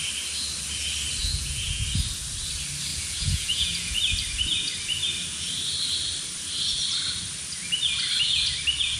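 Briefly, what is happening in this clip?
Several birds singing, with short chirping phrases repeated again and again, over a steady low rumble.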